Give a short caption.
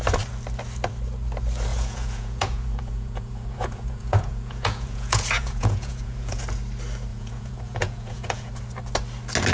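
Irregular sharp clicks and taps of hard plastic as the plastic case and keyboard deck of an HP 250 G5 laptop are handled and worked at with a tool to separate the plastics, over a steady low hum.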